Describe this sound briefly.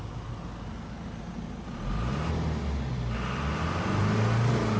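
Toyota Dyna truck engine idling steadily.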